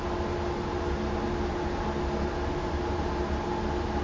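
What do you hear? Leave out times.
A shot timer beeps.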